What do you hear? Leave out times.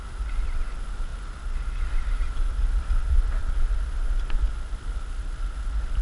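Low, gusty rumble of wind on the microphone, with a faint steady high tone and a few small clicks.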